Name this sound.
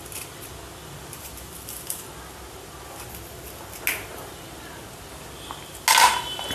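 kitchen knife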